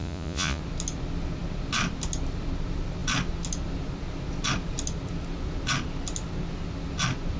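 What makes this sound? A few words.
computer mouse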